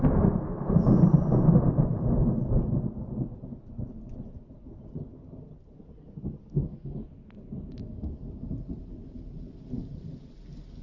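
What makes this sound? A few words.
thunder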